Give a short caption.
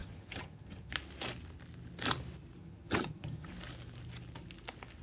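Hands kneading, squeezing and stretching a large glossy slime, making irregular sticky pops, crackles and tearing sounds as it is folded and pulled apart.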